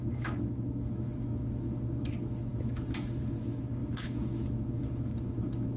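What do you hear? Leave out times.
Metal hand tools clicking and tapping against the rocker-arm valve adjusters of an air-cooled VW engine while the valve lash is set with a screwdriver and wrench. There are a handful of separate sharp clicks.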